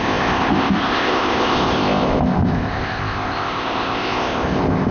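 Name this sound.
train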